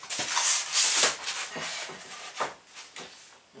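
Beveled plywood panels slid across a workbench: a scraping rub about a second long near the start, followed by a few light knocks of wood on wood as they are pushed together.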